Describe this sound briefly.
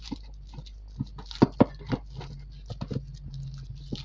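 Hands kneading and pressing raw minced-beef meatball mixture in a stainless steel bowl.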